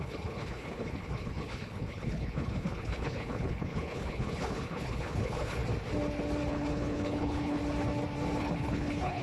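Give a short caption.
Train running at speed, heard from on board: a steady rumble and rushing noise.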